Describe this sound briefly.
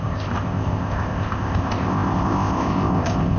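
Low, steady rumble of a motor vehicle engine or road traffic, growing slightly louder, with a few light clicks on top.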